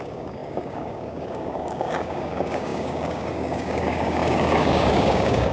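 Wind blowing across the microphone with a low rumble, building into a gust over the second half and easing off near the end, over light crunching footsteps on a gravel road.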